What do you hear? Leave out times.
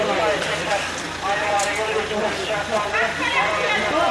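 Several men's voices talking over one another, indistinct.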